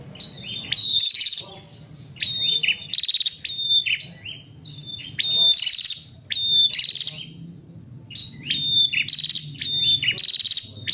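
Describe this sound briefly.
Female prenjak calling in rapid runs of short, sharp, high chirps, with brief pauses between runs.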